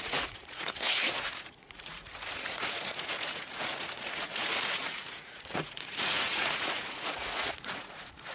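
Clear plastic poly bag crinkling and rustling as it is opened and folded trousers are pulled out of it, with two sharp crackles a little past halfway.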